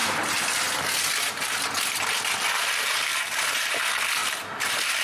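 Aluminium foil crinkling and crackling as it is pressed and folded by hand around a small clay brazier, in a dense continuous run with a brief pause near the end.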